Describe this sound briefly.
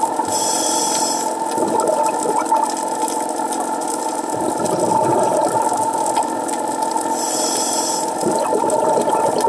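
Scuba diver's breathing recorded underwater through a regulator.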